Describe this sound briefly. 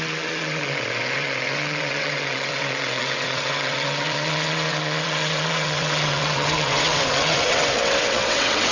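Pulling-class Peterbilt semi truck's diesel engine at full throttle, hauling a weight-transfer sled.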